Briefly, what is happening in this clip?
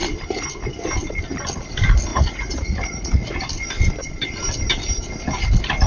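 Hoofbeats of a pair of harnessed ponies on a snow-packed road, with the harness jingling steadily and a low rumble of the vehicle moving under them.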